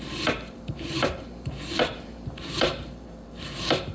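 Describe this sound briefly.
Chef's knife chopping an onion on a wooden cutting board.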